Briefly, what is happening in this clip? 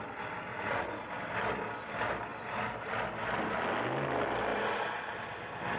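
A 1995 Chevy pickup's 6.5-litre turbo-diesel V8, straight-piped from the manifold back through chrome stacks, idling and being revved in short blips.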